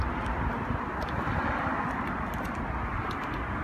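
A car door, the Mercedes S63's, thuds shut at the very start. Steady open-air background noise follows, with a few faint clicks.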